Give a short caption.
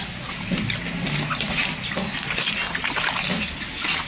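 Scattered small clicks and smacks of a young macaque chewing and eating, over a faint steady low hum.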